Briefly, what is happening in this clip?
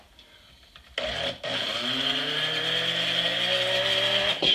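Small countertop blender motor whipping two eggs.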